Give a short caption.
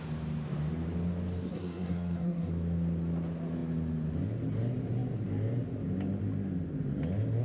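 Classic car engine running steadily at idle.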